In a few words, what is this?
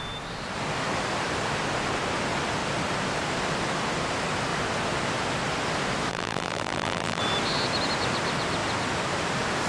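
rushing noise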